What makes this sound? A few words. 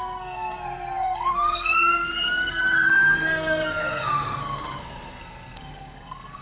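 siren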